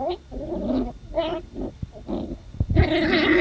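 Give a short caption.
Sealyham Terrier puppies vocalising in play.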